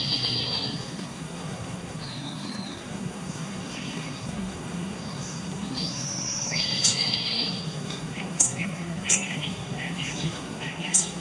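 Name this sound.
owl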